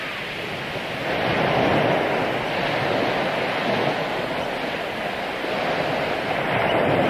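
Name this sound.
ocean waves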